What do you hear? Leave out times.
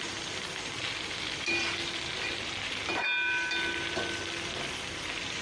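Onions and boiled eggs sizzling in a frying pan while a flat metal spatula stirs and scrapes through them.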